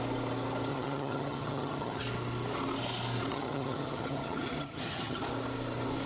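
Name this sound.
drill press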